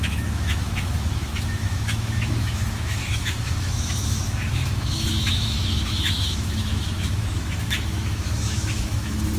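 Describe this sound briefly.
Outdoor ambience: scattered short, high bird chirps over a steady low rumble and hum.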